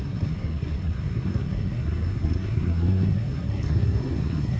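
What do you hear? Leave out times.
Steady low rumble of road traffic on a rainy street.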